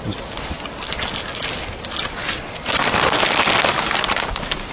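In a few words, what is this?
plastic sheeting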